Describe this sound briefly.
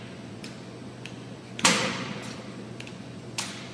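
Four sharp, echoing cracks from a rifle drill team's moves, with a few fainter ticks between them and a steady low hum underneath.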